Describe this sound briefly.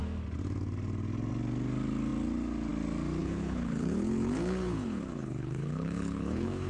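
Side-by-side UTV engine working under load.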